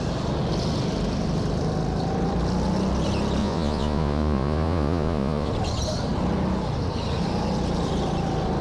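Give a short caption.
Go-kart running at racing pace, heard onboard, its motor note rising and falling through the corners.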